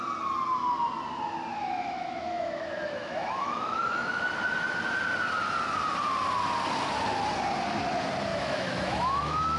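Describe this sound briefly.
Fire engine siren on a slow wail: each cycle rises quickly.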